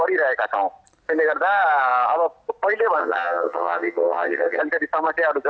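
A person talking continuously over a telephone line, the voice thin and narrow.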